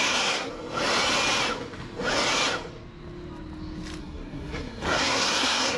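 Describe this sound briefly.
A small electric motor running in repeated bursts, switched on and off many times, its pitch rising and falling as it runs.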